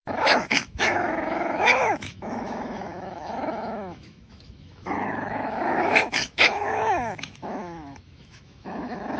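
A small black-and-tan puppy growling in play at a hand, in three bouts with a few yelps mixed in.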